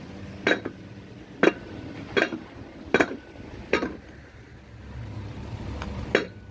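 A 36 V 250 W e-bike hub-motor wheel being lifted and struck axle-first down onto a wooden block, knocking the stator and axle out of the hub shell. Seven sharp knocks: six come about one every three-quarters of a second, then a pause before one more near the end.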